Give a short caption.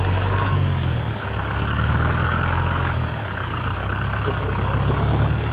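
Lamborghini Cross 70 tractor's diesel engine running as it works a front loader bucket in deep snow, its speed rising and falling with the load.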